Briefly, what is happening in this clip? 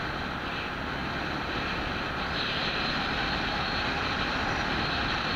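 Steady wind rush and road noise of a vehicle travelling along a paved road, heard through wind buffeting on the microphone.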